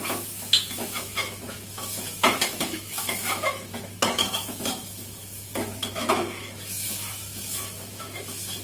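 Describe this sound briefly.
A metal spoon scraping and clinking against an aluminium pot in irregular strokes as onion-tomato masala is stirred and fried, with a steady sizzle underneath.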